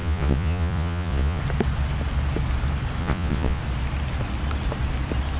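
Rain falling, with scattered drops ticking irregularly close to the microphone over a steady low rumble.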